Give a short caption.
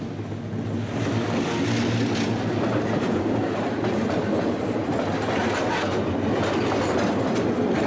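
Horn of LS&I GE U30C diesel locomotives sounding three blasts as a grade-crossing warning.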